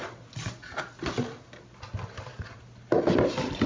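Small gift items being put back into a cardboard box with light knocks and rustles, then a louder scraping rub from about three seconds in as the cardboard lid is pushed down onto the box.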